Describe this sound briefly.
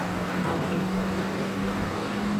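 A steady low machine hum runs under light clicks and taps of small metal tools on a reballing stencil.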